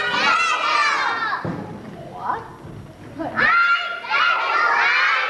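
A group of young children singing together in unison. There are two phrases with a quieter pause of about two seconds between them.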